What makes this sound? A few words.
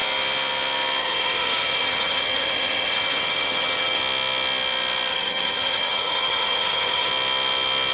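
drill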